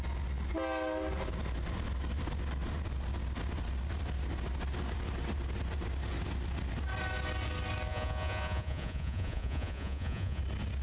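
Diesel freight locomotive air horns: a short multi-tone blast about half a second in and a longer one of nearly two seconds about six and a half seconds in. Between them runs the steady low rumble of the passing freight trains.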